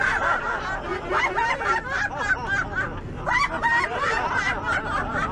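A busload of people laughing together in a group laughter-yoga session, many voices overlapping in bursts of giggles and chuckles.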